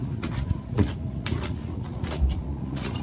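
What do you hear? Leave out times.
Footsteps and knocks of people climbing a boat's interior stairs, a scatter of short clicks and thuds.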